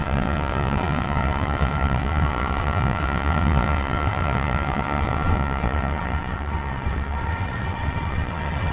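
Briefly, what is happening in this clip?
Metro light-rail trains rolling through a street-level railroad crossing while the crossing's warning bells ring steadily.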